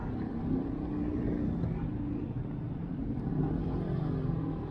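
Street traffic: a motor vehicle's engine running under a steady low rumble.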